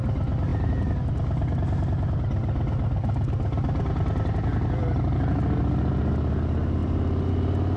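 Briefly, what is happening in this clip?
A vehicle engine running steadily: a low drone with a fast, even pulse.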